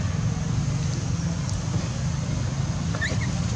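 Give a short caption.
Steady low rumble of outdoor background noise.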